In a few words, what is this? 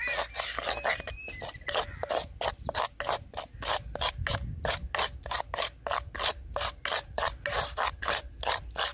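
spatula stirring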